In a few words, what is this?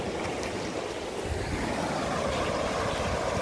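surf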